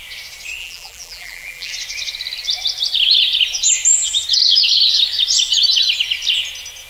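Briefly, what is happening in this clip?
Small songbirds singing.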